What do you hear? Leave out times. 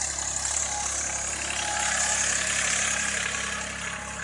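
Compact tractor's diesel engine running steadily as it pulls a tined cultivator through the soil.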